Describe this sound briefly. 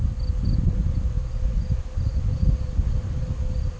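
Wind buffeting the microphone of a camera on a moving bicycle, a dense low rumble.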